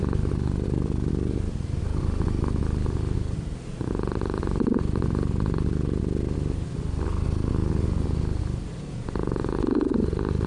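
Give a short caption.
Domestic cat purring, the recording slowed down.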